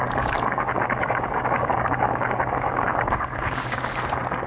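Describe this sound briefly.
Water boiling hard in a pot.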